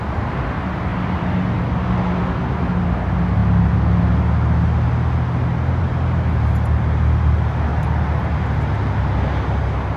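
A vehicle's low, steady rumble with a hum that swells through the middle and eases off near the end.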